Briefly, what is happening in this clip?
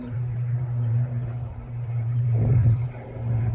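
Small airplane's engine droning overhead: a steady low hum of constant pitch with overtones that swells and dips in level.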